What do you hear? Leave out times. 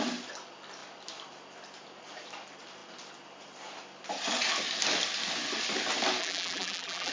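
A dog's hollow tube toy rolling, clattering and knocking across a lino floor as a German Shepherd noses and paws it, with sharp clicks throughout. The clatter comes in two long spells with a quieter stretch between them.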